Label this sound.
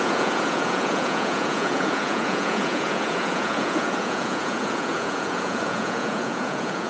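stream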